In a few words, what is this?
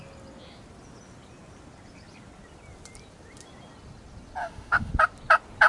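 turkey call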